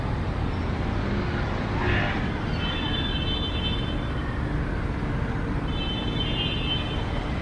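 Steady low rumble of city traffic, with a couple of brief high-pitched sounds over it about two and a half and five and a half seconds in.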